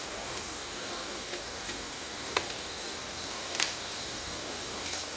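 Shoes knocking on a playground slide, a few sharp knocks about two and a half and three and a half seconds in as a man climbs it, then a short scraping rustle as he starts to slide down, over steady outdoor background noise with a thin high whine.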